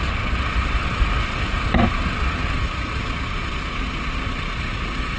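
Steady low rumble and hiss of a sport-fishing boat running at sea, with one sharp knock a little over one and a half seconds in.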